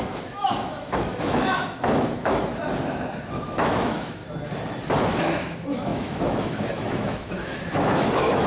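Repeated thuds of bodies landing on a wrestling ring's mat, with voices shouting.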